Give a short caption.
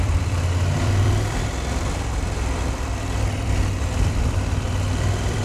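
KTM 790 Adventure's parallel-twin engine running as the motorcycle rides along, with a steady low rumble.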